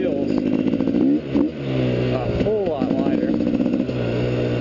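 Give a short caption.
2012 KTM 250 XCW two-stroke single-cylinder dirt bike engine under way on a dirt trail, its revs climbing and dropping repeatedly with the throttle and gear changes, with brief dips when the throttle is shut.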